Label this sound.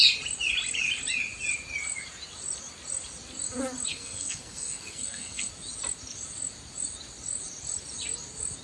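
insects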